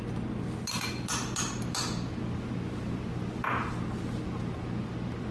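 A metal spoon clinking against dishes while spreading mayonnaise: five quick ringing clinks a little after half a second in, then a single clink about three and a half seconds in.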